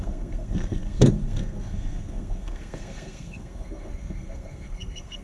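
Low steady rumble of wind and water around a kayak, broken by a few sharp knocks, the loudest about half a second in. A faint, rapid, high-pitched chirping starts near the end.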